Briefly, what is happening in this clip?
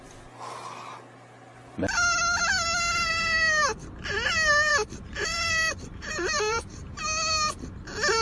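French bulldog whining and howling in high, drawn-out calls.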